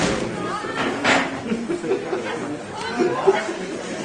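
Indistinct voices of people talking near the pitch, with two short sharp knocks, one at the start and one just over a second later.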